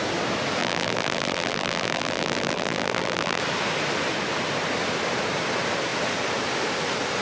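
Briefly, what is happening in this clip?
Cave Falls, a wide, low waterfall on the Fall River, rushing steadily: an even, unbroken noise of falling water.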